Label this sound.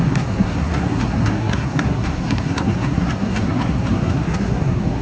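wind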